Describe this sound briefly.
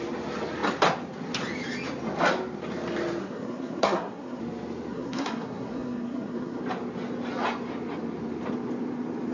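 Komatsu hydraulic excavator's engine running steadily while its bucket tears into a steel-framed building.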